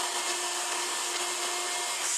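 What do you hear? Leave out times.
Kobalt sliding compound miter saw running and crosscutting pallet-wood boards to length, one board after another.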